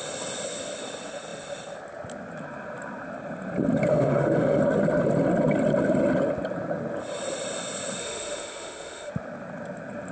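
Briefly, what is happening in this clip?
Scuba breathing through a regulator underwater.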